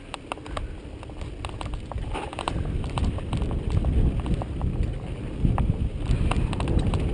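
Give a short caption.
Mountain bike rolling down a dirt singletrack, recorded by a camera on the rider: a rumble of tyres and wind on the microphone, with constant sharp rattling clicks from the bike and camera mount jolting over bumps.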